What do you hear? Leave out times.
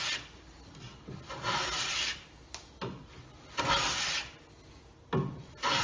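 Hand plane shaving the top of a black walnut castle joint.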